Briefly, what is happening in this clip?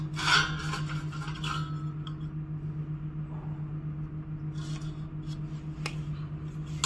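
A steel square and ruler clinking and scraping against a perforated galvanized steel cable tray as marking lines are drawn, in a few short bursts.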